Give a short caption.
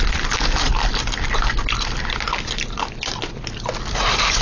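Close-up chewing and crunching of crispy breaded fried chicken, with irregular crackles of the crust as it is bitten and chewed.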